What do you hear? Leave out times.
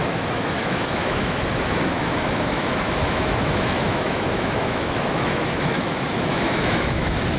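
Surf on a beach: a steady wash of breaking waves.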